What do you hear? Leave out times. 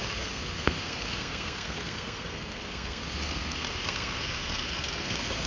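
Steady hiss-like background noise with a few faint clicks.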